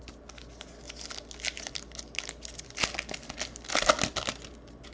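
Foil wrapper of a Panini Luminance football card pack crinkling and tearing as it is ripped open by hand, in irregular crackles with the loudest rips about three and four seconds in.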